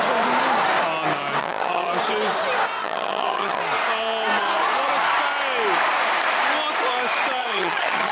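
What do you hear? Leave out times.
Football stadium crowd: many voices calling and chattering at once, with applause running through.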